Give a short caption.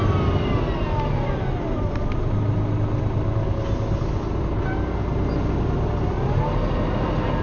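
Cummins ISMe diesel and Voith DIWA automatic gearbox of a Transbus Enviro500 bus, heard from inside the cabin.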